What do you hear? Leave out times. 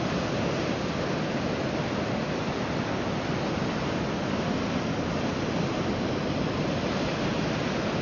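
Heavy ocean surf breaking continuously over rocks and around a sailboat: a steady, dense rush of churning water.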